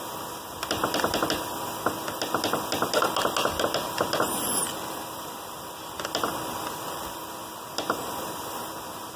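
Typing on a laptop keyboard: quick runs of key clicks from about a second in to nearly five seconds in, then a few single clicks.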